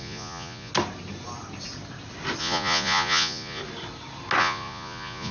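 Chef's knife cutting through spoonbill fish on a wooden cutting board. The blade knocks sharply on the board twice, once just under a second in and once, loudest, about four seconds in, with softer scraping and slicing in between.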